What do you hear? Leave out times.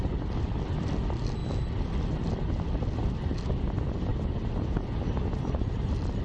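Wind rushing over a bike-mounted camera's microphone as the bicycle descends at speed.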